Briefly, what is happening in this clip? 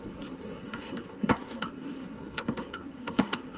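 Metal spoon clinking and knocking irregularly against a stainless steel cooking pot while lentils are stirred, over the steady rushing hum of a petrol vaporizing burner.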